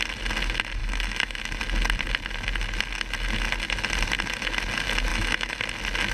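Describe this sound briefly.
Heavy rain on a car's windshield and roof with steady tyre and road noise and a low rumble, heard from inside the cabin of a car driving on flooded wet roads.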